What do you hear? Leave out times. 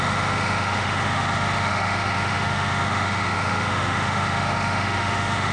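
An engine idling steadily.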